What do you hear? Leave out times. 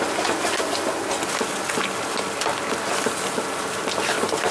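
Spatula stirring and scraping thick raspberry paste cooking down with sugar in a frying pan, with many sharp clicks and taps against the pan.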